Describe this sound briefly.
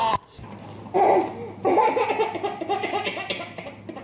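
A baby's belly laughter: loud, rapid pulses of laughing, run together in long peals with short breaths between.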